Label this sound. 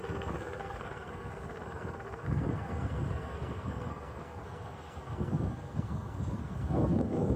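vehicle engine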